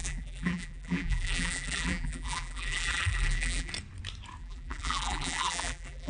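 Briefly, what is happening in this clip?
Potato chips crunched and chewed close to the microphone, in several bursts of crisp crunching.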